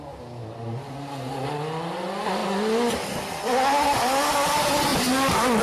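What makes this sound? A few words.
rally car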